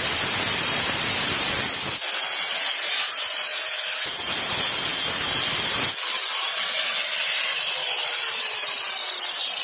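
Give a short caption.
Angle grinder with a diamond cutting disc cutting a curved line through thin sheet metal, a harsh grinding noise that comes in heavier and lighter stretches.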